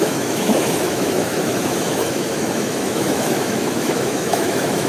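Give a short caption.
Steady rushing water of a forest stream, with a few faint ticks on top.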